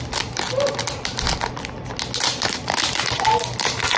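Foil wrapper of a Shining Fates Pokémon booster pack being crinkled and torn open by hand: a quick, irregular run of crackles that grows louder and denser about halfway through.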